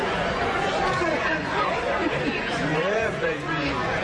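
Chatter of many overlapping voices of diners filling a busy restaurant dining room, at a steady level with no single voice standing out.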